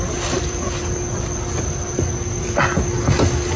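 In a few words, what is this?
insect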